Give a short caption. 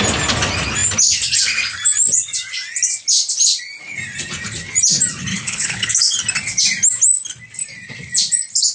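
Rapid high-pitched chirping.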